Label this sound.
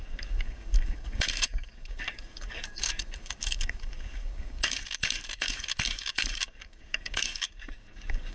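shotgun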